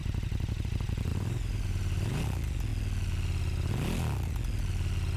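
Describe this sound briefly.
KTM 1290 Super Duke R's 1,301 cc 75° V-twin idling, with about five quick throttle blips, each one sweeping the pitch sharply up and straight back down to idle.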